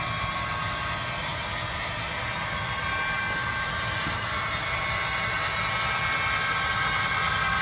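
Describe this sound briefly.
Model Union Pacific SD70M diesel locomotive running along the track with a steady whine from its motor and gearing and the rumble of wheels rolling on rails. It grows louder as the train approaches and the loaded coal hoppers pass.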